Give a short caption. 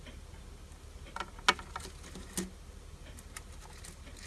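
Hamster chewing a cicada: faint, irregular crisp clicks and crunches as it bites through the insect's hard body.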